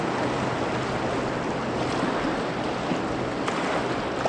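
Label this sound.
river water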